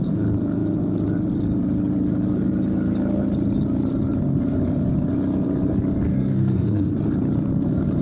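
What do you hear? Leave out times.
Motorcycle engine running on the road, with wind rush.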